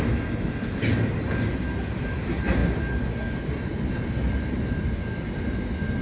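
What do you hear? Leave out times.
A freight train of container wagons rolling past: a steady heavy rumble of wheels on rail.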